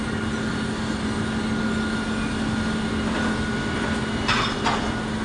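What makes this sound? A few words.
machinery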